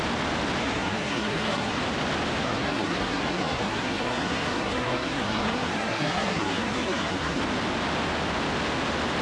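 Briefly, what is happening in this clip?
Single-engine Cessna in flight: a steady engine drone with rushing wind noise.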